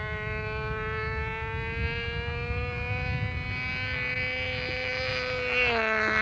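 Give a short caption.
Radio-controlled model airplane in flight, its motor and propeller making a steady buzzing tone that wavers in pitch.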